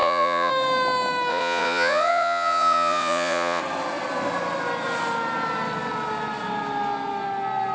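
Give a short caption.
Fire engine siren wailing.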